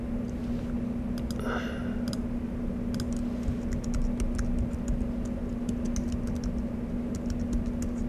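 Typing on a computer keyboard: a run of quick, irregular key clicks starting about three seconds in, over a steady low electrical hum.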